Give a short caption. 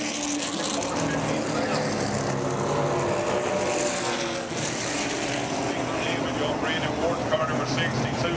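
Race car V8 engines running around the oval.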